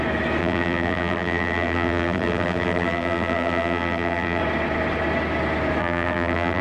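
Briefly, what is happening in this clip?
Chevrolet 454 big-block V8 running steadily at low speed, around 1000 rpm, through open headers, with a steady high whine over the engine's low hum.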